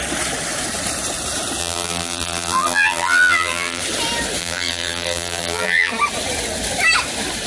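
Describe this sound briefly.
Fountain jets splashing steadily into the basin, with short high-pitched voice sounds breaking in several times.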